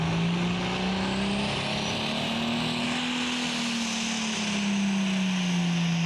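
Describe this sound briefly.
Turbocharged diesel engine of an International hot farm pulling tractor at full throttle under the sled's load.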